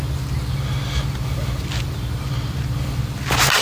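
Axe Inferno senior slowpitch softball bat striking a pitched softball: one sharp crack near the end. The bat is new and not yet broken in.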